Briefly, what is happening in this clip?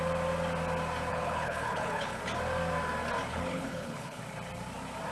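Farmtrac compact tractor's diesel engine running while its front-end loader pushes up dirt for a terrace.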